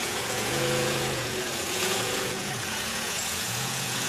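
Demolition-derby truck engines revving, their pitch rising and falling as the throttle is worked, loudest about a second in.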